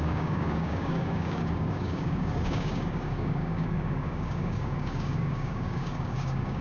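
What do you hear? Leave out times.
Dennis Dart SLF single-deck bus heard from inside the saloon: the diesel engine runs steadily at low revs.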